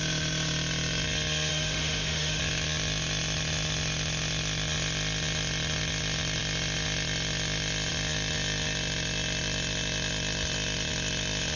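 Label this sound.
chainsaw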